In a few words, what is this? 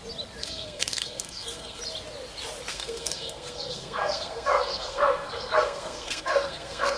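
animal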